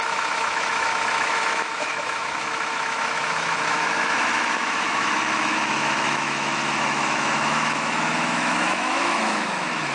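Land Rover Series III engine running at a low, steady speed, revved up briefly about eight and a half seconds in, then dropping back.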